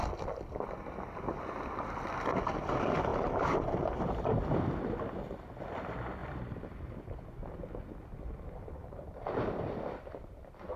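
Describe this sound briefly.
Ford Ranger Raptor pickup driving through mud and puddles close by: engine under throttle with tyres splashing, swelling and fading several times as it comes past and pulls away. Wind buffets the microphone.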